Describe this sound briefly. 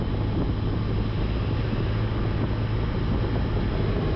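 Heavy diesel truck engine running steadily through a truck winch recovery.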